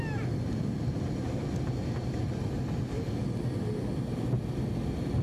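Airliner cabin noise during the climb just after takeoff: the jet engines' loud, steady rumble and rush. A short high-pitched vocal sound rises and falls right at the start.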